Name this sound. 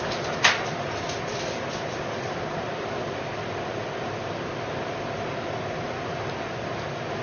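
background hum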